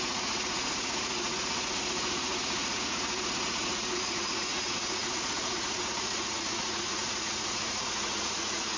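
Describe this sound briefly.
Engine-driven sawmill machinery running steadily, with a constant hum and a high hiss.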